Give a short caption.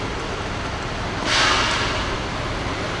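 Steady outdoor background noise with a low rumble.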